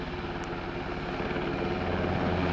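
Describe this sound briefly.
NH90 twin-turboshaft maritime helicopter lifting off and climbing away, its rotors and turbines running steadily under take-off power.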